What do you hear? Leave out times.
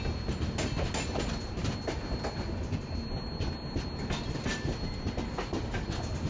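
Indian Railways intercity express coach running out of a station, heard from its open doorway. The wheels rumble and clack irregularly over rail joints and points, under a faint steady high whine.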